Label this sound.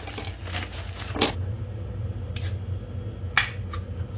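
ice cubes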